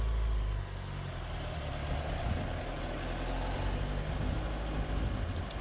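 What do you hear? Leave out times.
Suzuki GSR600's inline-four engine running as the motorcycle rides off at low speed.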